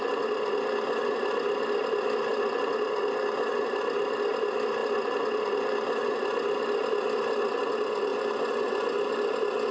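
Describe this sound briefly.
A 1/14-scale RC tipper truck running with a steady, unchanging mechanical hum made of several fixed tones.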